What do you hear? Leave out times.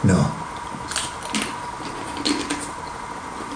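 Crunching of lentil crisps being chewed in the mouth: a few short, faint crackles at irregular intervals.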